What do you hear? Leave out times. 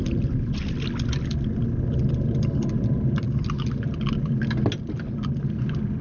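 A redfish being reeled in on a spinning rod and swung aboard a small boat.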